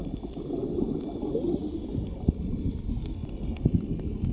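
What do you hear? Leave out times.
Recorded underwater in shallow surf: a constant low rumble of moving, surging water.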